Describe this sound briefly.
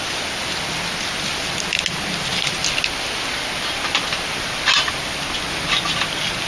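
Small dry sticks crackling and snapping: a few single sharp snaps spread apart.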